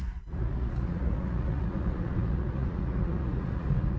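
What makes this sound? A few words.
car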